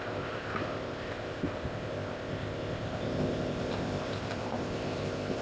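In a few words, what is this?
wind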